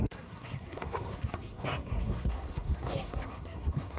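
A French bulldog rolling on its back in grass, making a string of short, separate sounds with its breathing and body against the grass. It opens with a loud low rumble that cuts off suddenly a moment in.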